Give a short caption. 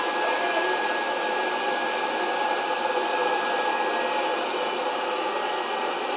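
Hot-air popcorn popper running: its fan blows with a steady rush and a thin high whine while the kernels heat, not yet popping.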